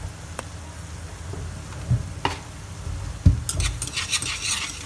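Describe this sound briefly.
Shallots and minced garlic sizzling in lard in a stainless steel pot, with a steady frying hiss.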